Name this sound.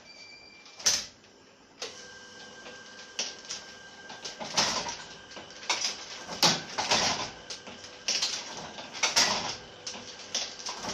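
printing press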